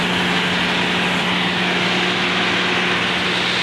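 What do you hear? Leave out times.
Claas Dominator 108 combine harvester with a six-row maize header running steadily while harvesting maize: a constant, loud engine and machinery drone with a steady hum.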